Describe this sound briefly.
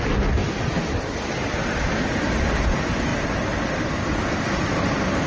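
Heavy rain pouring down in gusty wind, a steady hiss.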